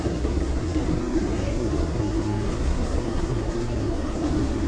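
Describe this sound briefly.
Steady engine and road rumble inside a moving long-distance coach, with a constant low drone.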